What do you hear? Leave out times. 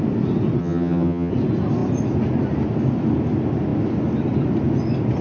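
Jet airliner cabin noise in flight: a steady, unbroken low rumble of engine and airflow noise.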